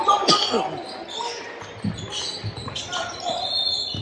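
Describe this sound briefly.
A basketball dribbled and bouncing on a hardwood gym floor during play, in an echoing hall.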